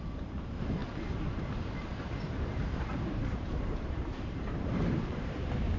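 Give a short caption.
Wind buffeting the walking camera's microphone.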